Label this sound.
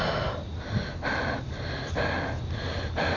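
breathing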